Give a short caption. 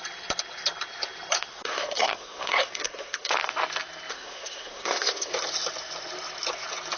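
Hot oil sizzling and crackling as whole one-day-old chicks deep-fry in a wok, with scattered sharp pops.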